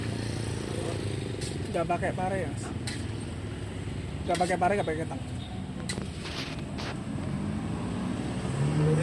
Soundscapes > Urban
A recording of me purchasing Batagor (Indonesian fried fish cakes) from a roadsite street cart vendor on a Wednesday afternoon around lunch rush. Some Indonesian speech can be heard, frying sounds can be heard, mostly overwhelmed by very loud vehicle traffic.